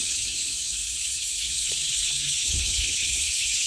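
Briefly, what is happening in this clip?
Steady high hiss.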